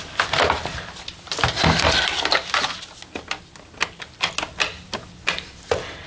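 Desk telephone being used: knocks and rustling as the handset is picked up, then a run of single sharp clicks as the keypad buttons are pressed one at a time to dial.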